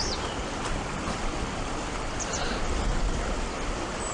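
Steady soft rush of a small moorland stream, with a few faint high bird chirps and a gust of wind buffeting the microphone about three seconds in.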